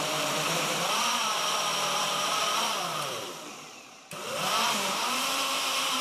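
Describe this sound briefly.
Power Mill power blender's motor blending large chunks of raw pumpkin into a thick purée. It starts up at once and runs with a wavering pitch as the speed is adjusted.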